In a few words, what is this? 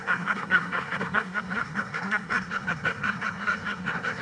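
duck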